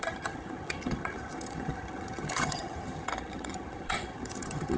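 Hex wrench turning engine-mount screws through a metal RC car chassis plate into the nitro engine's mount: scattered small clicks and ticks of the tool in the screw heads, with one sharper click about two-thirds of the way through.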